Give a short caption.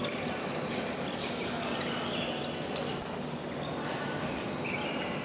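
Echoing badminton-hall din: repeated sharp racket strikes on shuttlecocks and shoe squeaks from several courts at once, over a background of many voices and a steady low hum.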